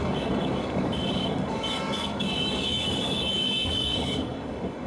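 Fireworks display going off: a continuous rumble of bursting shells and crackle. A shrill steady tone sounds in pieces, is then held for about two seconds, and cuts off about four seconds in.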